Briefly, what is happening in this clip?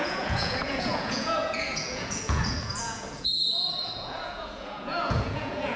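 A basketball bouncing on a gym floor in play, with short high squeaks and many voices from players and crowd in a large echoing hall.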